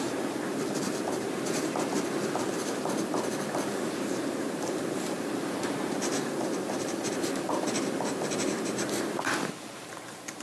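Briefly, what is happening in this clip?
Steady scratching of handwriting on paper.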